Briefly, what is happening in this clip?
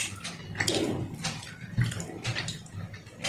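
Close mouth sounds of a person eating rice by hand: wet chewing and lip-smacking, with fingers squishing and mixing food on a glass plate.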